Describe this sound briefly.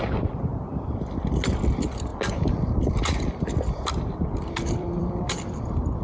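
Drill rifle being tossed, spun and caught during a solo exhibition drill routine: a series of sharp, irregularly spaced slaps and clacks as the rifle hits the hands and body.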